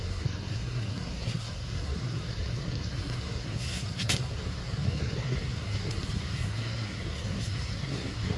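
A steady low rumble, with a couple of short clicks about four seconds in.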